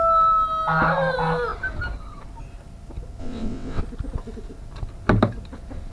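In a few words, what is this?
rooster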